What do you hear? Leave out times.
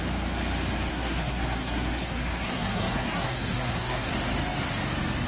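The engine of an Argo amphibious eight-wheel ATV running steadily as it pushes through deep mud.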